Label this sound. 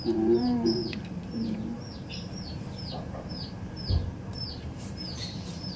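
bird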